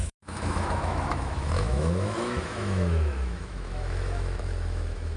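Exhaust of a BMW E46 through a newly fitted aftermarket silent muffler, with the stock manifold and catalytic converter kept. The engine is blipped once, rising and falling back about one and a half to two and a half seconds in. It then runs steadily and starts to rise again at the end.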